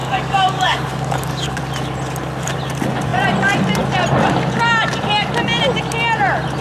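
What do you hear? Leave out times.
A horse trotting on the soft dirt of a riding arena, its hoofbeats coming as a run of light clip-clops, over a steady low hum.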